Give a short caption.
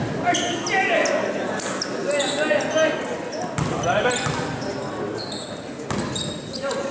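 Spectators and players shouting over one another in a large gym, with a basketball bouncing on the hardwood court.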